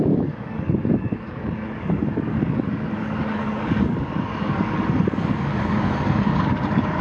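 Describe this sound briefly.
Diesel locomotive engine running with a steady hum, under heavy wind buffeting on the microphone.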